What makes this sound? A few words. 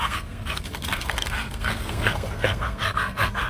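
dog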